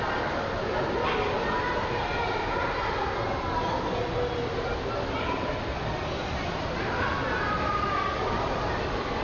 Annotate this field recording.
soundmap: refrath/ nrw, refrath, mediterana hallenbad, letzte badgeräusche vor dem umbau der alten hallenanlage im juli 2008, project: social ambiences/ listen to the people - in & outdoor nearfield recordings